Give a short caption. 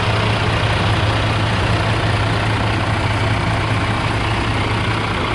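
Detroit Diesel DD15 14.8-litre inline-six diesel of a Freightliner Cascadia idling steadily, heard up close at the engine bay.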